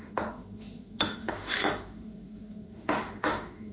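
A steel spoon stirring thick beetroot dosa batter in a bowl, knocking and clinking against the bowl's sides in about seven short, irregular taps.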